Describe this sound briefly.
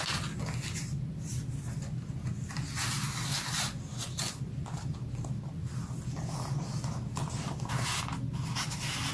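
Paper and cardstock rustling and sliding as the pages, envelope flaps and tag cards of a handmade paper journal are handled and turned. The rustles are soft and scattered over a low steady hum.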